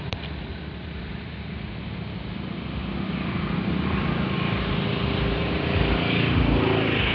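Wind rumbling on the microphone, with water splashing and dripping as a bamboo-framed lift net is worked in a shallow stream; a louder rush of water right at the start as the raised net drains.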